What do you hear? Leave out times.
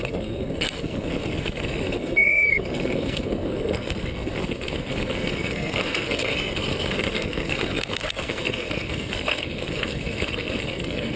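Wind rumble on the rider-mounted microphone together with the rattle of a hardtail mountain bike riding fast down a rough dirt downhill track.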